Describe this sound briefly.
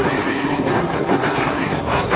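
Handheld torch flame hissing steadily over wet acrylic paint.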